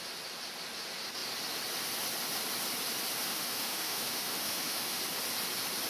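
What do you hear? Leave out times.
Steady rushing sound of flowing water.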